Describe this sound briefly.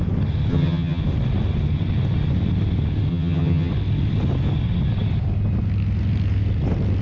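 Motorcycle riding at a steady cruise: constant low engine and road rumble with heavy wind buffeting on the microphone.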